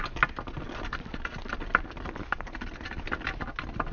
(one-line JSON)
{"title": "extantions, Lovrenška jezera, Slovenia - two branches", "date": "2012-10-21 14:39:00", "description": "a walk with expanded arms - two branches, downwards on a rocky pathway through forest", "latitude": "46.47", "longitude": "15.32", "altitude": "1461", "timezone": "Europe/Ljubljana"}